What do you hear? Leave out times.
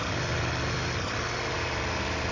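Ryobi cordless reciprocating saw running steadily at full speed, cutting through the old pool pump's PVC plumbing, which has no unions.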